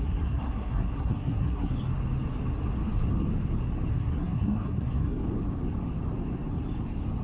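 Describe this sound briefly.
Outdoor town street ambience: a steady low rumble.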